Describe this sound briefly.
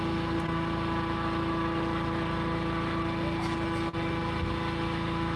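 Hot air balloon inflator fan running steadily while it blows cold air into the envelope, a constant drone with fixed pitch.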